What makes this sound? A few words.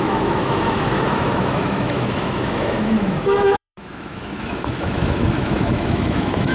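traffic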